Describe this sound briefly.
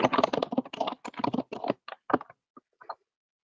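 Typing on a computer keyboard.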